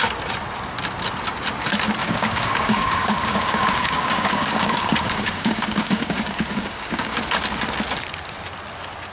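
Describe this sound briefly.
Wire-mesh crayfish trap being handled.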